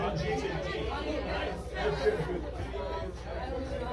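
Several voices talking at once in overlapping chatter, with a steady low hum underneath.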